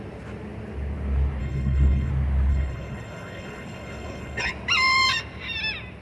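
White silkie rooster crowing once, about four and a half seconds in: a short note, a long held note, then a falling end. Before it, a low rumble lasts about two seconds.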